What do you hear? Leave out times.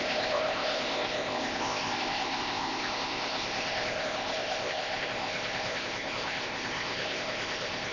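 Bandsaw mill running and sawing lengthwise through a teak log, a steady hiss of the blade in the wood over the machine's motor noise.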